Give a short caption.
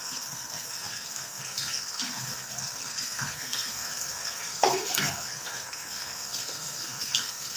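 Shallots being peeled by hand: small, scattered clicks and scrapes of skins and fingers, over a steady hiss.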